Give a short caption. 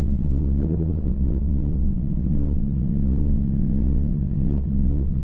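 Sport motorcycle engine, heard on board.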